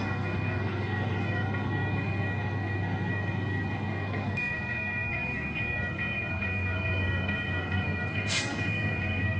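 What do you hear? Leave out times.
Exo commuter train's diesel locomotive running at the platform.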